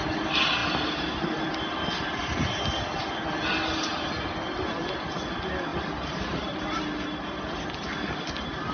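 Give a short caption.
Trains standing at the station with their engines running: a steady hum with several held tones that drift slightly in pitch, and a few short knocks.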